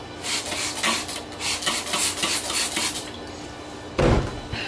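Red Wing Iron Ranger leather boot being dunked and sloshed in water in a stainless steel sink, with repeated splashing for the first three seconds. A single loud thump comes about four seconds in.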